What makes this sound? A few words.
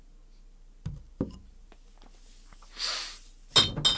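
glass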